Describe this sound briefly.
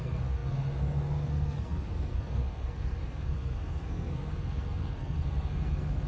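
Car driving, heard from inside the cabin: a steady low rumble of engine and tyres, with the engine hum drifting up and down in pitch. It grows louder.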